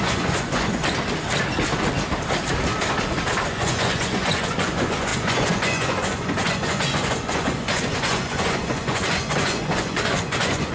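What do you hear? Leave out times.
A diesel-led train of cabooses, coaches and freight cars passing close by on jointed rail.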